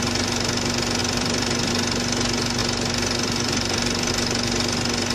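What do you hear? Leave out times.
Cine film projector running, a steady mechanical whir and clatter with a constant hum that does not change.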